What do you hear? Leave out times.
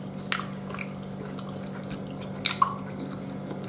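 A person chewing soft Turkish delight with the mouth close to the microphone: scattered small wet clicks and smacks, over a steady low hum.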